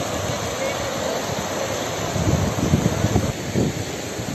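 Floodwater of a swollen brook rushing past in a steady roar, with uneven low buffeting mixed in.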